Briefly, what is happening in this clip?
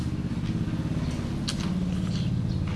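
Metal spoon and fork clinking and scraping on a ceramic plate of rice, with chewing in between.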